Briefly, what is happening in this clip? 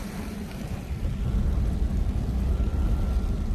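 Off-road vehicle driving over desert sand, heard from inside the cabin.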